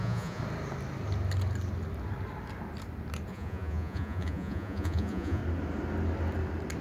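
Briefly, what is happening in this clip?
Two cats chewing dry kibble, with scattered small crunches, over a steady low background rumble.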